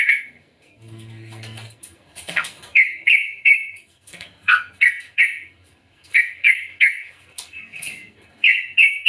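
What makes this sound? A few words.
bulbul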